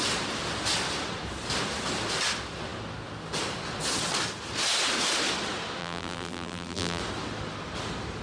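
Combat robots clashing in the arena: a string of sudden loud bangs and rushing bursts, the longest about four and a half seconds in, over a steady rumble.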